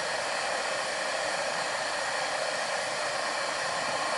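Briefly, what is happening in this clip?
Steady, faint hiss with no distinct events: the room tone and recording noise floor, with nothing else standing out.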